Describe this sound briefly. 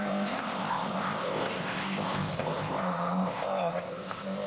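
Ford Escort Mk2 rally car at high revs, its tyres squealing as it slides sideways through a tarmac bend.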